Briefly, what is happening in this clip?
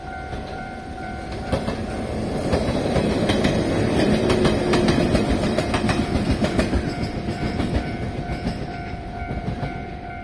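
Level-crossing warning bell ringing steadily in rapid repeated dings.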